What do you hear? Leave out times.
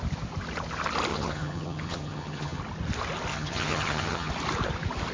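Small waves lapping at the water's edge, with wind on the microphone.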